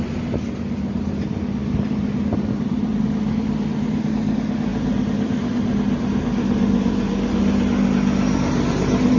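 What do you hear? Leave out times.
Heavy diesel trucks passing close by, their engines running loud with a deep rumble.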